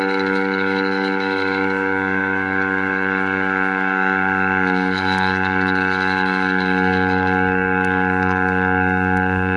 Mega Bridge, Bangkok cable tensioning